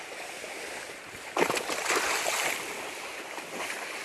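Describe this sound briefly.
Wind-driven salt-water waves slapping and splashing against a seawall bulkhead, with wind buffeting the microphone. The splashes come irregularly.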